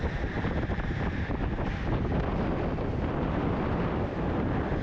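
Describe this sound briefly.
Go-kart at speed heard from onboard, a steady rush of wind on the microphone over the kart running.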